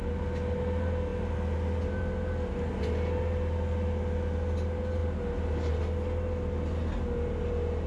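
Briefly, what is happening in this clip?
Skid steer engine running steadily, heard from inside the cab, with scattered metal clanks and knocks as the loader's attachment plate is worked to take on pallet forks.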